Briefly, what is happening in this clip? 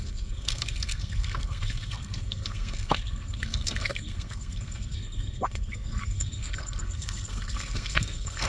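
Water pouring and splashing.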